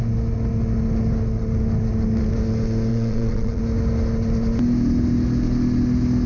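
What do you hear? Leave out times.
Yamaha MT-09 inline-three engine running through a Scorpion full-system exhaust at steady cruising revs.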